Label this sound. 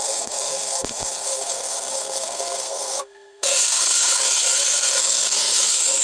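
drill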